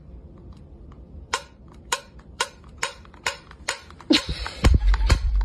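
The metal ring pull of a tin can is flicked with a finger, making a string of short, sharp clicks at about two a second. Louder thumps and handling noise come near the end.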